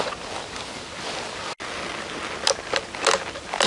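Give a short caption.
Bolt-action .22 Magnum rifle being loaded: sharp metallic clicks as the box magazine is seated and the bolt is worked to chamber a round, in two short clusters.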